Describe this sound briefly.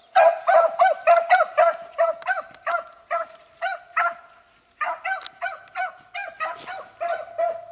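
Beagles baying on a rabbit's trail: rapid, continuous barking in long runs, with a few short breaks where the hounds fall quiet before picking it up again.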